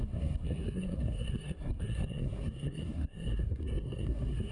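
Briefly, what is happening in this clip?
Paragliding variometer beeping in quick short tones that drift slightly up and down in pitch, the signal that the wing is climbing, over loud wind rushing on the microphone.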